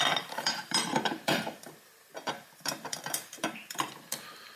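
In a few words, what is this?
screwdriver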